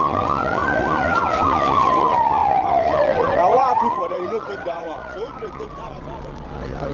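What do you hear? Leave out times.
A vehicle siren on a rapid warbling yelp.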